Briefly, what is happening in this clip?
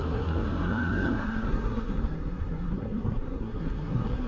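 Adventure motorcycle engine running at road speed under a steady rush of wind and road noise.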